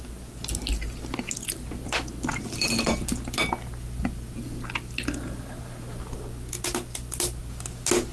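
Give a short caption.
Close-miked eating sounds from spicy marinated crab (yangnyeom-gejang): wet chewing and sucking on pieces of crab and shell, with many small sharp clicks.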